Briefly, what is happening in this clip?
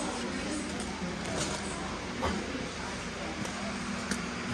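Indistinct talking in a workshop, with a few sharp metallic clinks.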